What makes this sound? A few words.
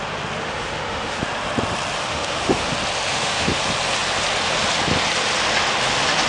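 truck engine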